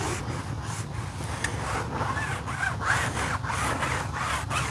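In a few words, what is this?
applicator pad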